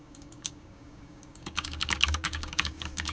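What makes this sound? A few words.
keyboard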